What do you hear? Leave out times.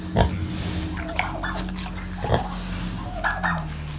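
A Tamworth sow giving a few soft, short grunts and sniffs as she noses around close by, with a few sharp knocks in between.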